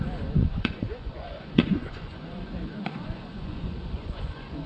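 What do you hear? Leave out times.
Outdoor softball-field ambience: distant voices of players, a low fluctuating rumble of wind on the microphone, and scattered sharp clicks.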